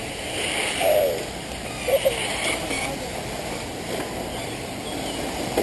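Electric 1/10-scale RC touring cars running laps on an asphalt track, a steady whir of small motors and tyres, with two brief sharper sounds about one and two seconds in.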